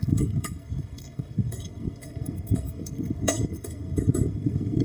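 Metal fork clinking against a ceramic plate while eating, a few scattered sharp clinks, the loudest about three and a half seconds in, over a low steady rumble.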